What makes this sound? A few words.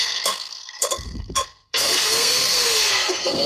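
angle grinder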